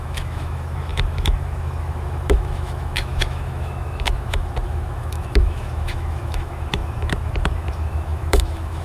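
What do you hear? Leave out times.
Pressure flaking a small flint arrowhead with an antler flaker, the point held in a leather pad: sharp clicks as small flakes snap off the edge.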